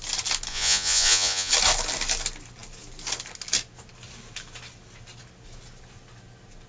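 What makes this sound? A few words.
card sleeves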